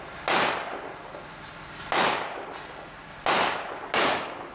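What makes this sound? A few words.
rifle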